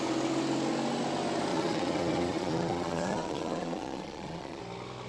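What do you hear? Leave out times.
International 9400i dump truck's Cummins ISM inline-six diesel running as the truck approaches, passes close by and pulls away.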